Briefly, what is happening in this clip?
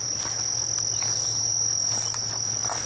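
Insects trilling in one steady, high-pitched drone, with short falling chirps coming and going over it.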